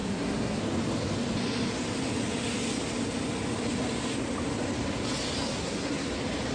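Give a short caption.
Vacuum cleaner motor running with a steady hum as its nozzle is worked over a foam mattress.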